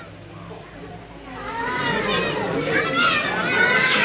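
Many children's voices overlapping at play, calling and shouting; fairly quiet at first, the noise swells about one and a half seconds in and is loudest near the end.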